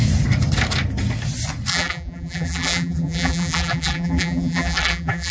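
Paper pages rustling and flicking in short, sharp swishes, roughly one a second, as a book is leafed through to find a passage, over a faint steady low hum.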